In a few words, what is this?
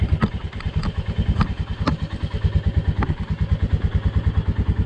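motorcycle engine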